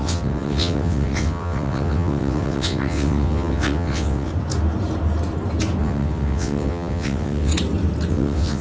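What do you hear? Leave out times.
Wet, sticky clicks and squishes of bare fingers kneading rice with fish curry and pulling the fish apart, many small clicks in quick succession over a steady low hum.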